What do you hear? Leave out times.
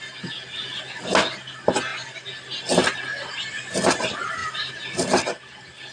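Cleaver slicing limes on a wooden chopping board.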